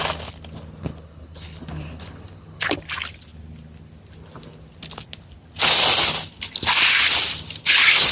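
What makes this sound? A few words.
gravel sifting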